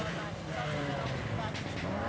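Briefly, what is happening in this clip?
BMW E30 rally car driven hard on a dirt and grass course, its engine revs climbing and dropping back several times as it comes closer and passes.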